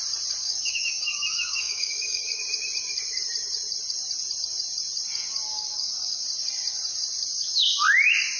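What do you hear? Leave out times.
Tropical forest ambience: a steady high insect hiss.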